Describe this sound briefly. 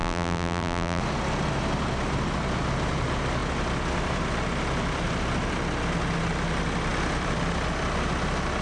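Heavy tractor engines running steadily, with a low engine note that shifts a little in pitch now and then.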